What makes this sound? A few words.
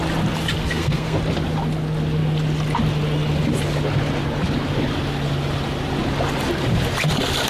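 boat motor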